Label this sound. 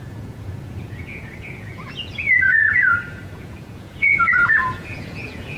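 bird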